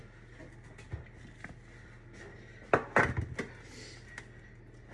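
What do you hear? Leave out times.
Spatula scraping thick cake batter out of a glass mixing bowl into metal loaf tins: scattered scrapes and knocks against bowl and tin.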